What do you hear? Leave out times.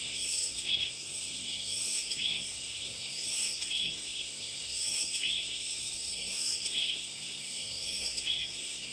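Summer insect chorus: a steady high-pitched shrill.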